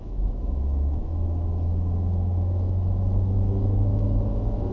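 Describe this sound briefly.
Road and engine noise of a moving car, picked up by a dashcam inside the cabin.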